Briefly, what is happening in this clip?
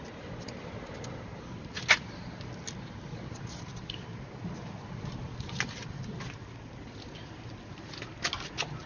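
Irregular metallic clicks and clinks from a socket wrench and steel brake caliper parts as the caliper bolts are worked loose.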